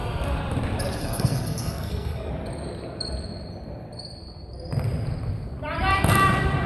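Futsal ball being kicked and bouncing on a hardwood sports-hall floor, with players' footsteps and calls echoing in the big hall; a player's shout is the loudest moment, about six seconds in.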